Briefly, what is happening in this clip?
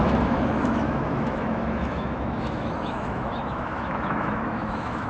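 A car passes by on the street.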